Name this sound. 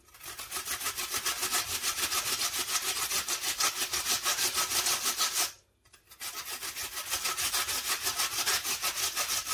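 box grater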